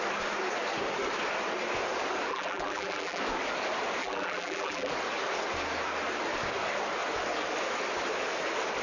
Neufchef, France - Walking in the mine
Longly walking in the underground iron mine, along a stream. Water is going into a flooded area. This stroll is intended to show how the atmosphere is into the mine.